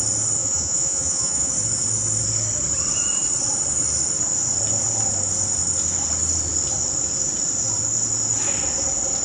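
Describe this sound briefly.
A steady, high-pitched drone of an insect chorus in tropical swamp forest, unbroken throughout.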